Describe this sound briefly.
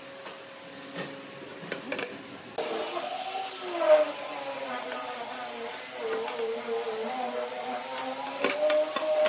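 Light clicks and taps of a metal try square and pen being set down and drawn along a pine board.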